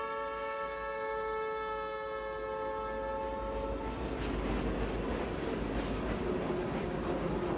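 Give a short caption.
Freight cars rolling past at close range, a steady rumble with wheels clattering on the rails.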